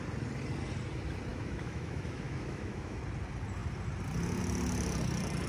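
Street traffic of motor scooters and cars, a steady low rumble of engines and tyres. A single engine drone grows louder in the last second or two as a vehicle comes closer.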